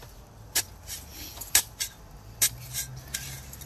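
A few sharp clicks, about one a second, over a steady low rumble.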